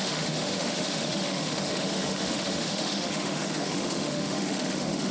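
Washing machine wash motor and pulsator running steadily, powered through a newly fitted wash timer switch that is being tested.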